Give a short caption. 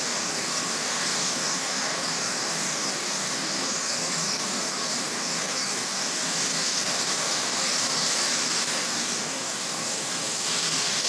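Mazak Multiplex CNC lathe running: a steady machine hiss with a faint hum while the head-1 tool turret is jogged along its X and Z axes.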